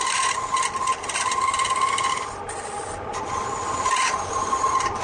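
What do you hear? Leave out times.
Turning tool cutting into a spinning wooden workpiece on a homemade motor-driven lathe: a continuous scraping of wood over the steady hum of the motor.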